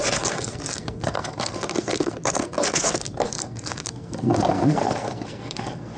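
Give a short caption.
Plastic shrink wrap being torn off a box of trading cards and the card packs handled: a long run of irregular crinkling, tearing and rustling.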